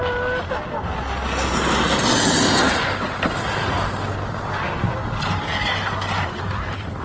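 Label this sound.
snowboard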